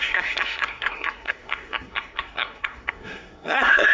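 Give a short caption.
A man laughing hard: a high, held laugh.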